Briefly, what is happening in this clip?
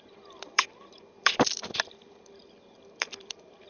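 Hand-sewing sequins onto a cotton T-shirt: irregular small clicks and fabric rustling from the sequins, needle and cloth being handled close to the microphone.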